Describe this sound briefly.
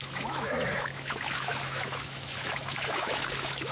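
Water splashing and sloshing in irregular bursts as a hooked channel catfish thrashes at the surface in the shallows and is drawn into a landing net.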